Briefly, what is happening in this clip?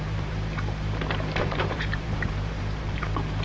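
A man eating beans and bread greedily: chewing and biting, with scattered short clicks, over a steady low hum.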